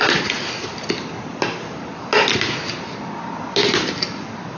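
Light taps and clicks of a plastic scoop and protein-powder tub against a plastic mixing bowl as whey powder is tipped in onto oats, about half a dozen short knocks spread out with pauses between.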